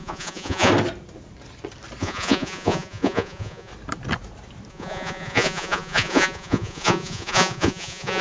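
Small engine parts being picked up and set down on a steel workbench: scattered light clicks and knocks, a few sharper ones about five and a half to seven and a half seconds in.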